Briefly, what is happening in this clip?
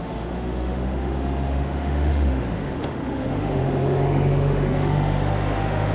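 Motor vehicle engines running.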